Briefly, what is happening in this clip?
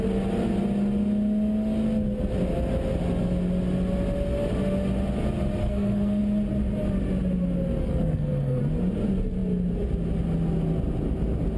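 Stage 1 Suzuki Swift's engine heard from inside the cabin, driven hard at high revs.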